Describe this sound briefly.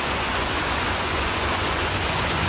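Small waterfall with water pouring and splashing over rocks, a steady rush.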